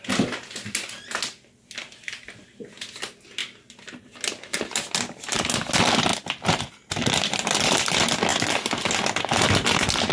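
Packaging crinkling and rustling as it is torn open and handled to get out a stack of thin clear plastic cups: scattered crackles at first, becoming dense and louder about halfway through.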